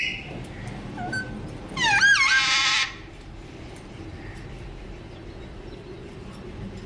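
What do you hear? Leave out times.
Alexandrine parakeet calling.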